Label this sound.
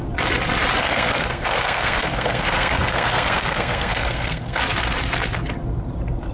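sheet material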